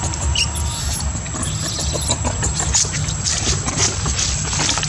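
Newborn baby monkey giving a few thin, high squeaks, followed by a run of short clicks and scuffs, the loudest about two and a half seconds in, over a steady high tone.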